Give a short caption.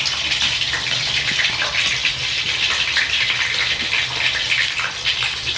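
Hot oil sizzling around a whole fish and garlic cloves shallow-frying in a pan: a steady hiss thick with fine crackles.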